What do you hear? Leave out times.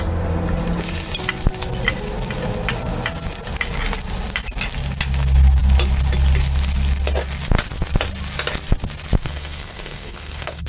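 Garlic and onions sizzling in hot oil in a metal wok.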